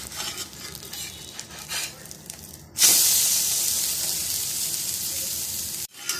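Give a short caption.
Egg omelette frying on a hot flat iron tawa.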